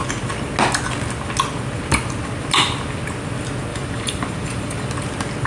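A person chewing a crunchy snack chip with their mouth closed: four faint, sharp crunches over the first three seconds, the loudest a little under three seconds in.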